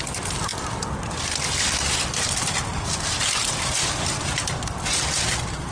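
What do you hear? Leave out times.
Dry twigs and dead leaves rustling and crackling irregularly, with a few sharper snaps, as a kitten scrambles in the undergrowth and paws at a gloved hand brushing through the foliage.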